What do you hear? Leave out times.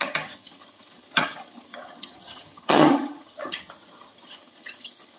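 Sharp clinks and knocks as a syrup bottle, its cap and a stainless steel jigger are handled and set down on a wooden worktop beside a metal shaker tumbler. There are a few single knocks.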